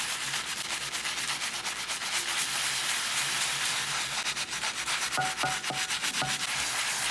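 Stiff scrub brush scrubbing a copper pan's bottom with powdered cleanser: a steady, rapid, gritty back-and-forth scraping. A few brief tones come through about two-thirds of the way in.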